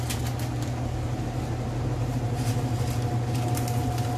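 A steady mechanical hum from a motor or fan, with short crinkles of a plastic seasoning sachet being handled and torn open in the last second or so.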